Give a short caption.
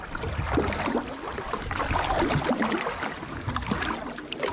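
Canoe paddles pulling through lake water, swishing and splashing, the noise rising and falling with each stroke, with a few light knocks.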